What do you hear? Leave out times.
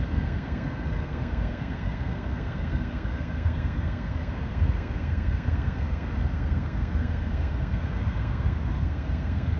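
Double-stacked intermodal freight train rolling past close by.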